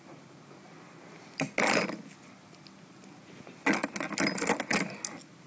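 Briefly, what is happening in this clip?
A small metal nail tool being handled among nail brushes, clicking and clattering.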